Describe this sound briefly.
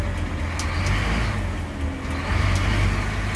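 Scania N270UD Omnidekka double-decker bus heard from the upper deck on the move.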